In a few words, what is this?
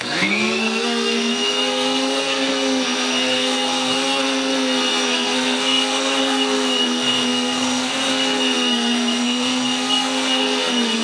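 vacuum cleaner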